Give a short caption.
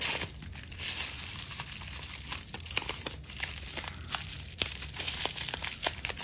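Plastic bubble wrap crinkling and crackling as it is folded by hand around small crystals and cut with scissors.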